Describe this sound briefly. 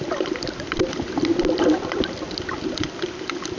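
Muffled underwater water noise, a steady sloshing and gurgling, with many short sharp clicks scattered throughout.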